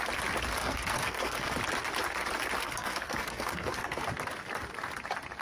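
Stadium crowd applauding, a dense patter of clapping that thins out over the last two seconds to a few scattered claps.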